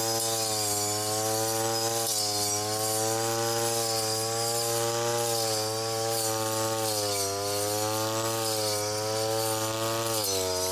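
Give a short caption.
Brush cutter's small engine running at high revs, its pitch wavering as it cuts.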